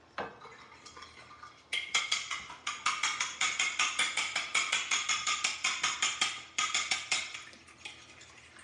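A fork beating eggs in a glass bowl, its metal tines clicking rapidly against the glass at about six strokes a second. The beating starts about one and a half seconds in, after a single knock, and grows fainter for the last couple of seconds.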